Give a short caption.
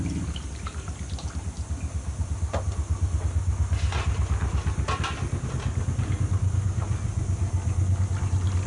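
Water dripping and trickling from a colander of rinsed meat into a metal bowl.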